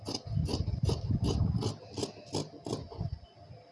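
Tailoring scissors cutting through cloth in repeated snips, about two or three a second. A louder rubbing noise runs under the snips from about half a second in to about two seconds in.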